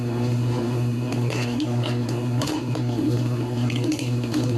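A few sharp clicks and crunches of an oyster shell being pried open with a small tool, over a steady low hum.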